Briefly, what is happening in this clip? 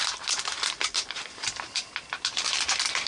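Chocolate-bar wrapper crinkling and crackling in irregular bursts as hands work at its sealed end, trying to get it open. It is hard to open.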